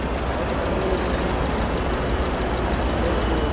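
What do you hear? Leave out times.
Steady low rumble of road vehicles and engines running.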